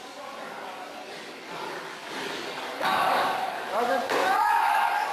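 Two sharp thuds, about three seconds and a little over four seconds in, of taekwondo kicks striking a padded chest protector, with voices shouting right after them.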